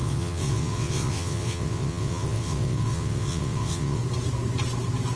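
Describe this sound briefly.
Shaving brush scrubbing lather onto the face, a soft scratchy rubbing of bristles, over a steady low hum.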